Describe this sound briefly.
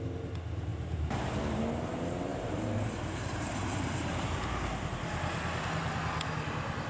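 Subaru Impreza's turbocharged flat-four engine revving hard as the car pulls away.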